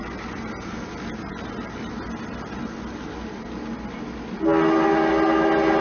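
Model freight train rolling along three-rail O gauge track with a steady rumble of wheels, then about four and a half seconds in the model diesel locomotive's sound system sounds its horn in one loud held blast.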